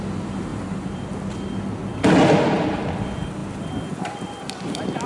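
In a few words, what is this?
bang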